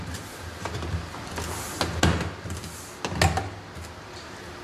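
Plastic LED cover panel being pressed and snapped into its slot along a bunker freezer's lid rail: a series of about five clicks and knocks, the loudest just after two seconds in and at about three and a half seconds, over a low steady hum.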